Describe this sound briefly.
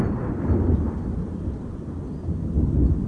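Thunder from a monsoon thunderstorm.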